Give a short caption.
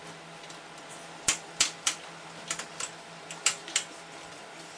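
Aluminium tubes of a toilet safety frame knocking and clinking against each other and the table as the frame is assembled by hand, with clips clicking onto the crossbars: many sharp, irregular clacks.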